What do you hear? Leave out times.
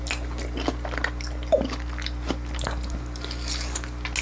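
A person biting into and chewing soft durian flesh: faint, irregular wet mouth clicks and smacks over a low steady hum.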